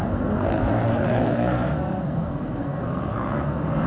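Several motocross dirt bikes' engines running and revving hard as they race around the track.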